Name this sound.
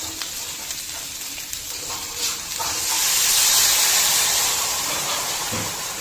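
frying food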